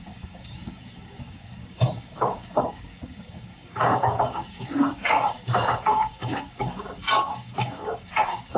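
A black plastic spoon knocks three times against a ceramic-coated frying pan, then scrapes and stirs chopped onion, garlic and ginger in oil in quick, irregular strokes from about three and a half seconds in.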